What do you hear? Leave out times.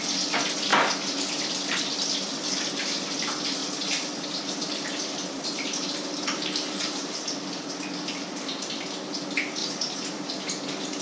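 Food sizzling in hot oil in a frying pan on the stove: a steady frying hiss with small crackles and pops, a few louder pops early on, over a steady low hum.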